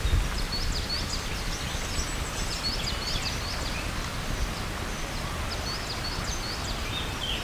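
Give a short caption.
Small birds chirping and trilling in short repeated phrases over a faint steady hiss, with a few low rumbles of wind or handling on the microphone.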